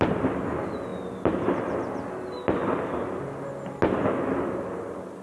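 Fireworks bursting: four sharp bangs about a second and a quarter apart, each trailing off in a crackle, with a faint falling whistle after the first bang.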